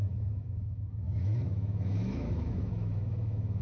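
1991 Ford F-150's 5.0L V8 running, heard from inside the cab, revved once about one and a half seconds in, its pitch rising and then falling back to a steady idle.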